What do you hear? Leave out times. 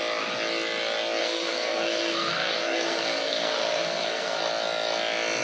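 Electric dog-grooming clippers with a #10 blade running with a steady hum as they shave a dog's leg.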